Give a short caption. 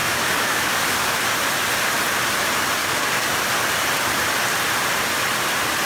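Heavy rain falling steadily, water streaming off a roof edge and down a concrete wall.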